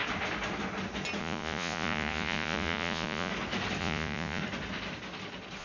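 Darjeeling Himalayan Railway narrow-gauge steam locomotive on the move, heard from its cab: a dense, steady clatter of the running engine that fades out near the end.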